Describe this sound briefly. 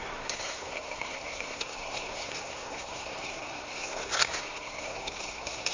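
Perch fillets frying in a dry pan, without oil, over a canister gas stove: a faint, steady sizzle and hiss, with a few brief clicks.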